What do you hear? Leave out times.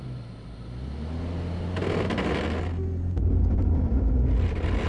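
A 4WD's engine running under load as the vehicle tries to drive forward, with a deep, steady rumble throughout. Three swells of rougher, broader noise come over it.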